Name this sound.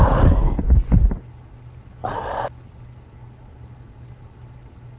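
roar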